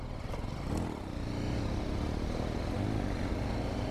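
BMW G 310 GS single-cylinder engine pulling the bike along at low speed over bare rock, the revs rising and falling twice.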